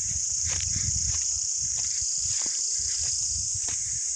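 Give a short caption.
Steady high-pitched drone of an insect chorus in pine forest.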